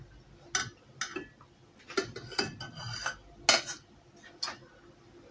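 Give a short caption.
Stainless-steel saucepan and small mesh strainer clinking and knocking as they are handled.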